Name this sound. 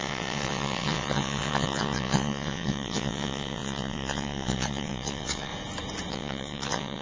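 model train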